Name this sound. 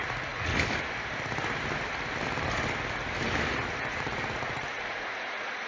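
subwoofer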